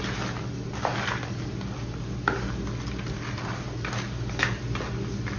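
Wooden spatula stirring blue swimmer crabs as they sauté in a frying pan. The shells scrape and clatter against the pan every second or so, over a steady low hum.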